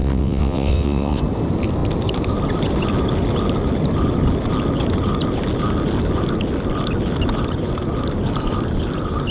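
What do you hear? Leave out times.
Steady wind noise on the microphone over the surf below the pier. Faint rapid ticks and a rhythmic squeak come from a spinning fishing reel being cranked as a fish is reeled in.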